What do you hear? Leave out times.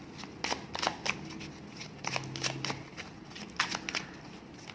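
A tarot deck being shuffled by hand: an irregular run of light card snaps and slides as the cards are pushed from hand to hand.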